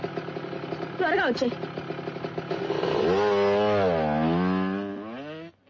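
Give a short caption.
A motor scooter's small engine idling.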